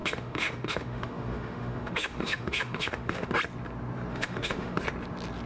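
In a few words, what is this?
screwdriver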